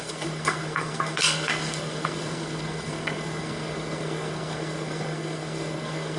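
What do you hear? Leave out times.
Chef's knife chopping on a wooden cutting board, dicing bacon: irregular sharp knocks in bunches, over a steady low hum.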